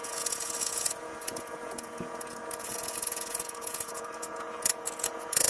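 Hand socket ratchet clicking as a bolt is tightened to fasten the handle stem of a steel motorcycle lift. Runs of fast ratcheting alternate with pauses, and a few separate sharp clicks come in the last second or two. A faint steady hum sits underneath.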